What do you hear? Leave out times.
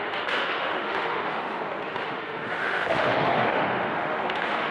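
Ice hockey goalie practice on a rink: skate blades scraping the ice.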